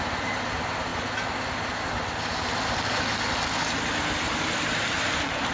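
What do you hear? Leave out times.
1977 Dodge W250 pickup's 318 cubic-inch V8 gasoline engine running steadily as the truck drives around at low speed, with tyre and road noise.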